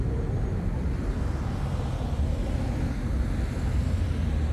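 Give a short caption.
Steady low rumble of distant motor traffic.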